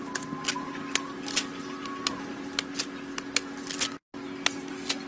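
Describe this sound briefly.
Kitchen knife slicing through a peeled green mango: a run of irregular crisp cutting clicks.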